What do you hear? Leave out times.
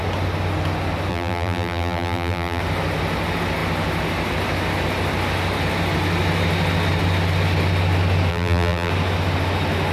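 JR Kyushu 885 series electric train standing at a station platform.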